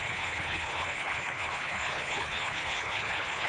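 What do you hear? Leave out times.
Steady background hiss with a faint low hum and a faint, evenly repeating high chirp.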